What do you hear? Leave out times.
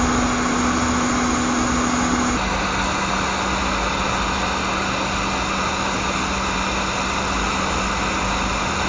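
Hot air rework station blowing a steady stream of air while desoldering a small surface-mount resistor, with a steady hum under the rushing.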